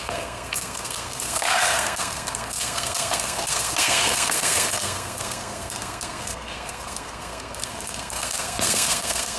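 SCA heavy-combat sparring: several sharp, irregularly spaced knocks of rattan weapons striking a shield and armour.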